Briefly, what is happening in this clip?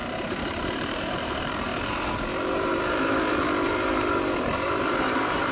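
Dirt bike engine ridden along a dirt trail at fairly steady revs.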